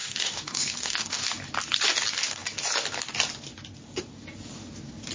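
Foil booster-pack wrapper crinkling as it is torn open and handled: a continuous rustle full of small crackles.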